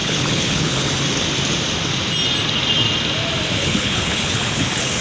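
Steady road traffic noise at a city intersection: cars and motorcycles running past.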